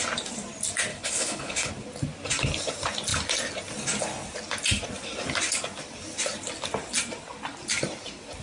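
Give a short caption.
Close-up eating sounds: wet chewing and lip smacking of chicken curry and rice, with fingers squishing rice and curry gravy on a plate. The sounds come as irregular small clicks and wet smacks.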